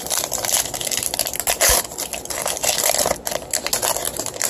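The wrapper of a football trading card pack being torn open and crinkled by hand, with crackling and rustling and one louder sharp crack about two seconds in.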